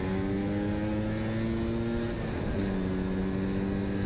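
Classic Vespa scooter's tuned two-stroke engine with a crankcase-mounted ('intake tanam') intake, pulling under acceleration. Its pitch climbs steadily, drops briefly about two and a half seconds in, then climbs again.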